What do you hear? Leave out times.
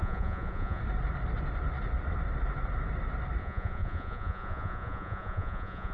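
Electric scooter ridden fast downhill: wind rushing over the microphone and tyre noise, with a steady high whine from the hub motors.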